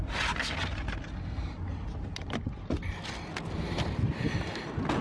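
Sheets of sandpaper rustling as they are leafed through, followed by several sharp clicks and knocks of things handled in a car trunk, the loudest a little past four and a half seconds in.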